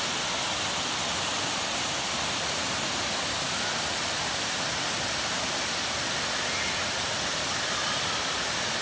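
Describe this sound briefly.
Waterfall and its creek running.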